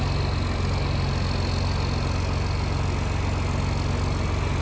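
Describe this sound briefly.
John Deere farm tractor engine running steadily at idle.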